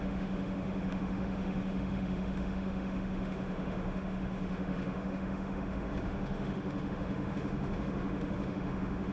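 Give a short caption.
Car engine and tyres running steadily at road speed, heard from inside the cabin as a constant low drone over road noise.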